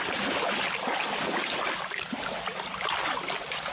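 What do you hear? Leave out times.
Legs wading through shallow water, sloshing and splashing with each stride.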